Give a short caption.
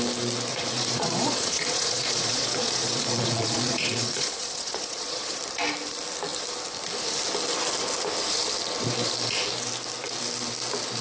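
Chopped bell peppers, onion and garlic sizzling in olive oil in a large nonstick wok, stirred with a wooden spatula that clicks and scrapes against the pan now and then.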